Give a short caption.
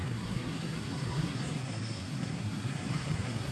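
Steady, loud motorcycle traffic noise on a city street, heard from a moving motorbike: engines and road noise with a deep rumble.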